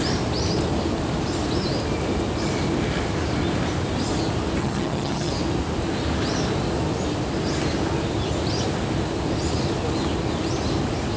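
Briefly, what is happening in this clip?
Steady outdoor background noise with a faint low hum, and many short, high bird chirps scattered throughout.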